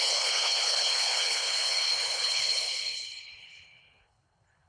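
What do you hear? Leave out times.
A woman's deliberate breathing.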